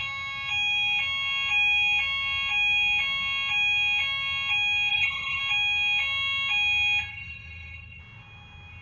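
Fire alarm sounders going off in alarm, set off by the test of an Apollo manual call point: a loud two-tone alarm switching pitch about twice a second. It cuts off suddenly about seven and a half seconds in, leaving a low hum.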